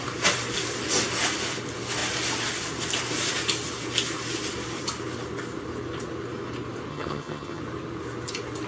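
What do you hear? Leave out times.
Eating sounds: biting and chewing corn on the cob, with many scattered short sharp clicks over a steady faint hum.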